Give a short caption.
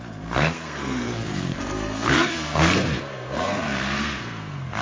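Dirt bike engine revving, its pitch rising and falling again and again with repeated bursts of throttle.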